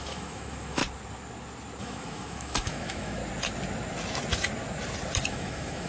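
Hand hoe chopping into dry soil: about six sharp strikes of the blade at uneven intervals.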